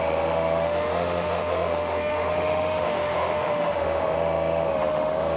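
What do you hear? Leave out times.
Small engine of a motorized ski track drive running steadily under load, its pitch wavering slightly as the rider moves through snow.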